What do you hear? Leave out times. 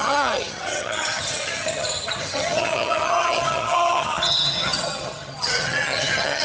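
Basketball game sounds in a large echoing gym.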